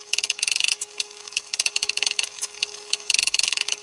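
Kitchen knife chopping boiled eggs on a cutting board: quick runs of sharp taps in several bursts, over a faint steady hum.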